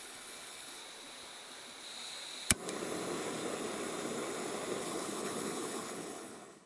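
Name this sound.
noise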